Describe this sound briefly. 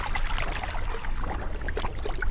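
Splashing and sloshing in shallow muddy water, with many irregular wet slaps and squelches.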